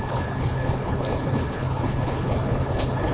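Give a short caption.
English Electric 1600 class diesel-electric locomotive running as it rolls slowly toward the listener, its engine drone growing gradually louder, with a thin steady whine over it.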